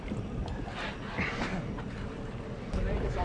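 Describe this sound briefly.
Wind buffeting the microphone over water sloshing against a small boat, with scattered short clicks and knocks from rod and reel while a tuna is fought to the boat.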